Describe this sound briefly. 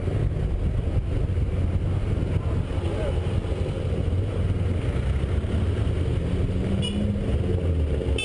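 Honda CBX 250 Twister single-cylinder motorcycle riding in city traffic, heard from the pillion's helmet: steady engine running under low wind rumble, with street traffic around.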